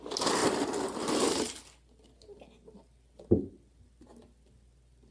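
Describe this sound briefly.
Handling noises: scattered knocks and taps.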